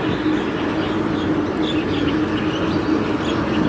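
Steady low drone with a constant hum, and faint bird chirps scattered over it.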